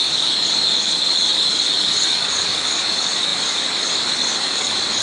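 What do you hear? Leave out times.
Insects calling steadily: a continuous high-pitched drone.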